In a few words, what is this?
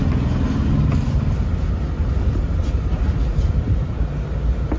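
traffic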